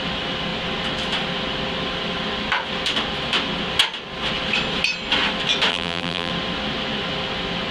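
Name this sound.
MIG welding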